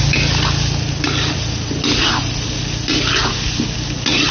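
Long metal spatula scraping and turning goat meat and vegetables in a wok, the food sizzling as it stir-fries. The spatula's scrapes and clinks come about once a second.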